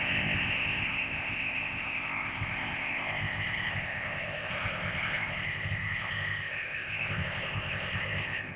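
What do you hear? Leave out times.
Tractor's diesel engine running under load as it pulls a rotary tiller through flooded, muddy field soil. The engine speed dips and recovers several times.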